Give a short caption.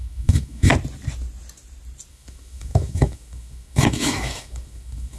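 A kitchen knife slicing through peeled raw potatoes and striking a wooden cutting board: about six sharp, irregular chopping knocks.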